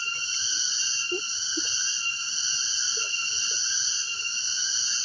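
Steady, high-pitched chorus of insects, with a few brief, faint voice sounds.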